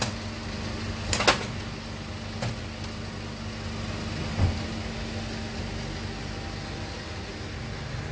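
A few sharp metallic clicks and knocks over a steady low hum, as the cover bolts are worked loose from a submersible pump's casing. The loudest knock comes about one and a half seconds in.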